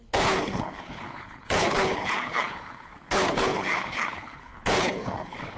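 Five rifle shots about a second and a half apart, each sudden crack trailing off in a long echo.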